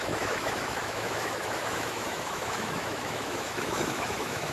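Steady rush of water along the hull of a moving open river cruise boat, an even noise with no breaks.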